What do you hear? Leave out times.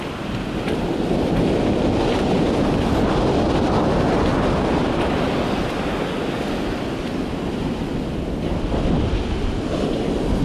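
Surf breaking and washing up the sand, with wind buffeting the microphone.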